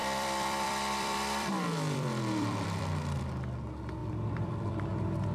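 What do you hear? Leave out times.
Pulling-truck engines at full throttle under load against a weight-transfer sled.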